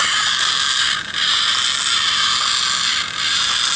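Micro motor and plastic gear train of a single-motor toy robot dog whirring steadily as its one linkage drives the four legs, with a brief drop about every two seconds. It is on its last charge and barely able to walk.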